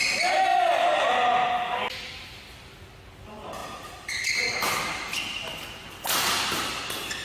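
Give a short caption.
Badminton doubles rallies: rackets crack sharply against the shuttlecock at irregular intervals, mixed with shoes squeaking on the court mats, echoing in a large hall.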